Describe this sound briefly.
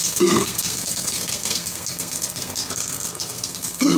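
A man belching up gas from the carbonated ginger ale he has just drunk.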